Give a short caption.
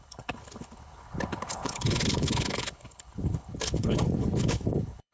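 Scattered clicks and knocks with rough scraping, from hands handling tools and parts against a UTV's underside while working on gravel.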